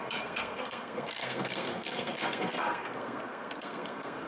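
Hand ratchet clicking in quick runs as a caliper mounting bracket bolt is turned out, then a few scattered clicks near the end.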